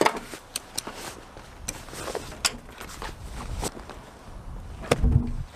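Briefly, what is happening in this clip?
Folded inflatable camper shell and its nylon carry bag being handled and unfolded on a pickup's tailgate.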